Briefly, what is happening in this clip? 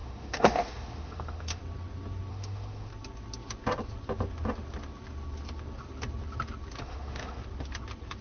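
Scattered faint clicks and ticks of a screwdriver turning the small screws that clamp a plastic hose weight onto a pull-down faucet's sprayer hose.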